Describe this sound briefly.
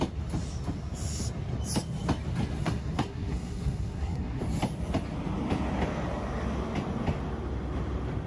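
A ScotRail HST formed of Class 43 power cars and Mark 3 coaches rolls past over rail joints and pointwork, its wheels clicking irregularly over a low rumble.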